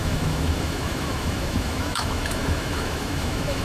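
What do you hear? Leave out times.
Sparse light clicks and taps of plastic model-kit parts and a glue brush being handled while liquid cement is worked into a joint.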